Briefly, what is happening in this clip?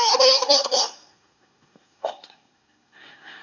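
Six-month-old baby laughing in several bursts of quick high laughs.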